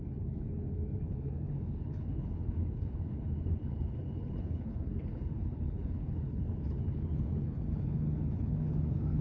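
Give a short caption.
Airbus A330-300 jet engines heard from the cabin beside the wing: a steady low rumble at taxi power.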